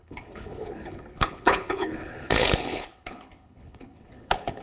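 Cordless ratchet briefly spinning out the bolt that holds the rear ABS sensor on an Acura Integra's rear knuckle, in a short burst about two and a half seconds in. Around it come sharp clicks and knocks of metal parts being handled.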